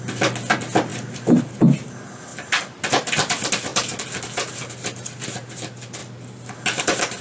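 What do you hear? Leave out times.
A tarot deck being shuffled by hand, overhand: an irregular stream of soft slaps, slides and snaps of the cards over a faint steady hum.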